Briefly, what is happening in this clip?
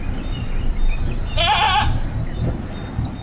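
A herd of goats bleating: five separate wavering bleats spread through the stretch, over a low steady rumble.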